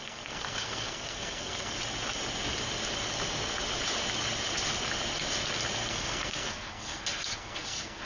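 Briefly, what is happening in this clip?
Gnocchi in a thick soy-milk cream sauce simmering in a frying pan on a gas stove.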